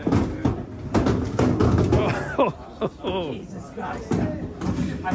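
Voices talking in a large room, broken by several sharp knocks and thuds from hard-shell plastic bike boxes being pushed onto an airport oversized-baggage belt.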